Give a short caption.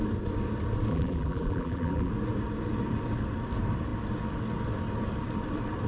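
Steady wind and road rumble picked up by a bicycle-mounted camera riding at about 25–29 km/h.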